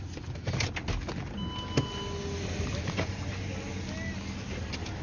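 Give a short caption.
A car's engine running low and steady, heard from inside the cabin.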